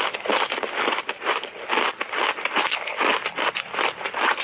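Crunchy coloured ice being chewed in big bites, close to a clip-on microphone: dense, irregular crunches, several a second.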